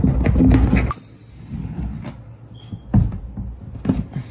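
Plastic bucket lid being handled and pried off: a cluster of knocks and scrapes in the first second, then a few isolated clicks.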